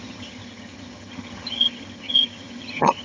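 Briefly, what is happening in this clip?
A man's voice breaking up into short clipped fragments with dead silence between them: the audio of a live video call dropping out over a weak connection.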